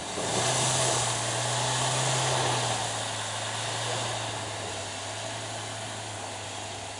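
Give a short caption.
Off-road 4x4's engine revving under load as its mud-terrain tyres spin in snow and mud, flinging dirt and gravel.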